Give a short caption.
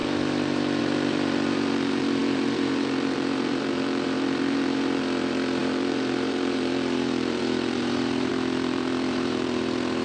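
Turbocharged Predator 212 single-cylinder four-stroke engine running steadily under load on a water brake dyno.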